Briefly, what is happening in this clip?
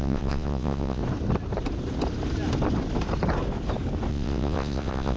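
Wind buffeting the microphone over rushing water along the hull of a sailboat heeled and driving through waves, with scattered clicks and knocks from deck gear.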